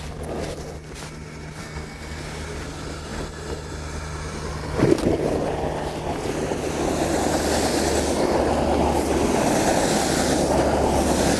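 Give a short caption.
A fire hydrant opened fully.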